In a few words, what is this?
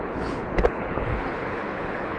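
lab chiller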